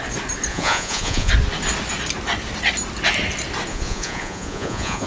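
West Highland white terriers whimpering softly and moving about close by, with scattered light clicks and scuffles.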